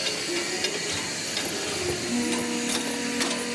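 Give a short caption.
Steel grating welding machine at work.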